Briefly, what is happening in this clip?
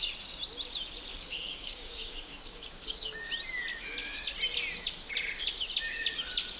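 Wild birds singing and calling together: a dense chorus of high chirps and trills.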